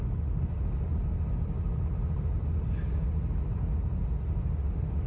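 Steady low rumble of a truck driving slowly on a snowy road with tire chains fitted, heard from inside the cab.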